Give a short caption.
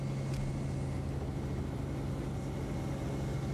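Helicopter engine and rotor running steadily, heard from inside the cabin: a loud, even low hum.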